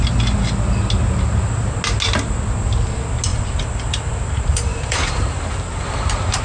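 Hand tools clinking and tapping on metal engine parts: scattered sharp clicks, with louder knocks about two seconds in and again near the middle, over a steady low hum.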